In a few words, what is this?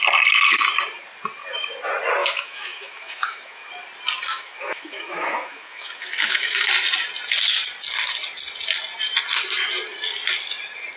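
food cutting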